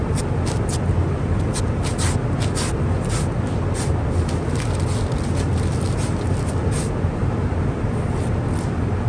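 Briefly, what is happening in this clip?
Steady low machine hum.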